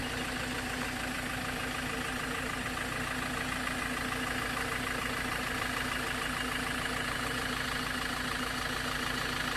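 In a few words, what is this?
van engine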